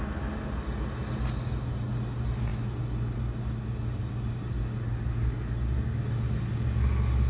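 Car engine and road noise heard from inside the moving car's cabin: a steady low drone and rumble, its pitch rising slightly near the end.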